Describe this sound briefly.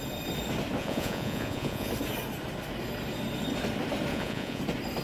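A freight train of container flatcars passes close by: a heavy rumble of wheels on rail with repeated clacks over the rail joints, and high-pitched wheel squeals a few times.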